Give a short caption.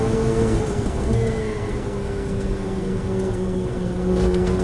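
Ferrari 488 Challenge's twin-turbo V8 heard from inside the cockpit, running hard under acceleration on track. Its pitch dips and climbs again as it shifts gears and eases off.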